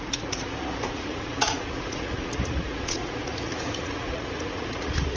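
An egg being cracked and let into a bowl of creamed butter and sugar: a few light, scattered clicks and knocks over a steady low hum.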